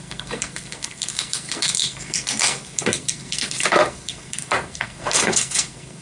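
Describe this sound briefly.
Snow crab leg shells cracking and snapping as they are broken apart by hand, with wet clicks and crunches.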